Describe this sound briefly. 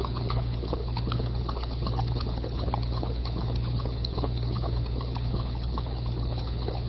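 A dog lapping coffee from a cup with its tongue: quick, irregular wet clicks and slurps, over a steady low hum.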